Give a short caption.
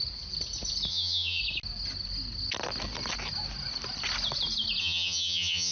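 Grassland insects, such as crickets, chirring in a steady high pulsing drone.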